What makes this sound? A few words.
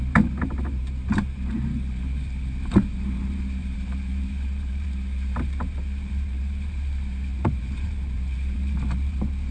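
boat motor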